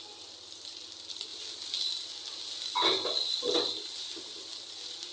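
Chopped onions sizzling in hot oil in a non-stick frying pan while being stirred with a silicone spatula, a steady faint hiss with two louder stirring strokes about two and a half to three and a half seconds in.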